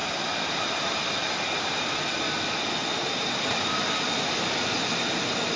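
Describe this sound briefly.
Jet engine running steadily on the flight line: an even rushing noise with a high, constant whine of several tones over it.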